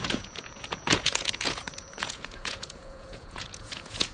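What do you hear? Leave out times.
Irregular crunching and crinkling of footsteps and shuffling on a gravel bank.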